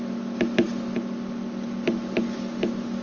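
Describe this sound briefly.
Stylus tip tapping and clicking on a tablet's glass screen while handwriting, in quick irregular strokes with short pauses, over a faint steady low hum.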